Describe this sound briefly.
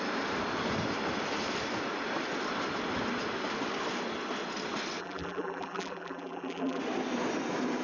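Railway freight wagons rolling through a hump yard, steel wheels clattering over rail joints and points as a run of sharp clicks that thins to a steadier rumble.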